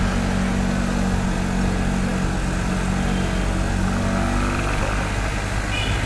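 Benelli motorcycle engine running at a steady low cruise, its pitch nearly constant, under a wide hiss of wind and road noise. A brief faint high chirp comes about five and a half seconds in.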